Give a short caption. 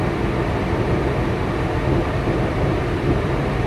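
Semi truck's diesel engine idling steadily, a low rumble with an even hum, heard from inside the cab.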